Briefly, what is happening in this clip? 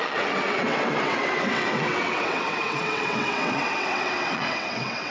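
Munich U-Bahn subway train pulling into an underground station and braking.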